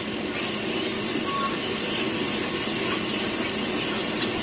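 Steady background noise with no voices, and a light click, like cutlery on a plate, near the end.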